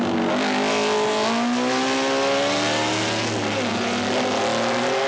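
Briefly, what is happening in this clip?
Vintage MV Agusta racing motorcycles revving hard as they accelerate past one after another, the engine note climbing and dropping again and again as the riders change up through the gears.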